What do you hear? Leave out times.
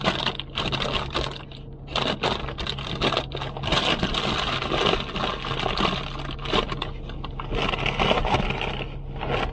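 Food bags and containers rustling, crinkling and knocking as they are packed by hand into a backpack, in irregular bursts with scrapes and clicks, over a steady low hum.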